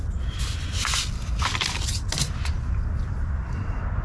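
A few short, light crackles and ticks of a small paper seed packet being handled and tapped as lettuce seeds are shaken out into a palm, over a steady low background rumble.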